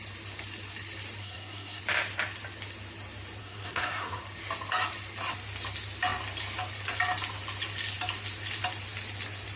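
Chopped green chillies sizzling in hot oil in a kadhai, stirred with a spatula that scrapes and taps against the pan several times.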